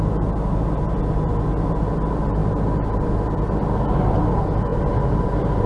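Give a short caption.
Steady road and tyre noise heard inside a car's cabin while driving at about 55 km/h on a snow- and slush-covered road, with a faint steady hum running underneath.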